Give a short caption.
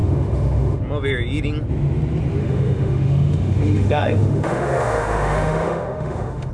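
A car engine's steady low rumble as the car rolls at low speed, with short bits of people's voices over it.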